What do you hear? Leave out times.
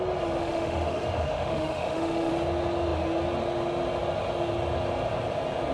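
Electric motors of a Huina RC excavator whining steadily as the boom, arm and bucket move, the tone stepping to a new pitch several times as the motors change.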